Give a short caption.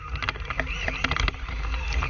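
Traxxas Stampede 2WD RC monster truck driving over grass and pavement, heard from a camera mounted on the truck itself: electric motor and drivetrain whine rising and falling with the throttle, over a heavy rumble and constant rattling and clicking from the bumps.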